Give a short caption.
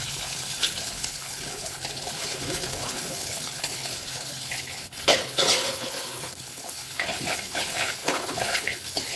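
Sliced onions, green chillies and curry leaves sizzling in hot oil in a clay pot as they are sautéed, stirred with a steel spoon that scrapes and knocks against the pot now and then.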